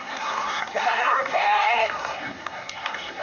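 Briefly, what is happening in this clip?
Several people shouting and calling out at once from the sidelines of a soccer game, their voices raised and overlapping.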